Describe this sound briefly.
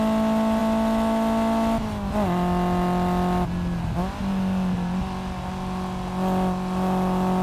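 BMW E30 M3 Sport Evolution's four-cylinder engine at full throttle on track, heard from inside the car with its intake and exhaust.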